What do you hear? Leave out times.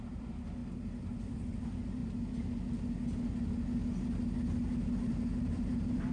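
Diesel locomotive of a departing passenger train running with a steady low hum that grows steadily louder.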